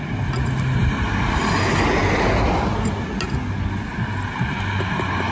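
Road traffic: a car passing on the road, its tyre and engine noise swelling to a peak midway and fading again over a low steady hum. One sharp tap about three seconds in.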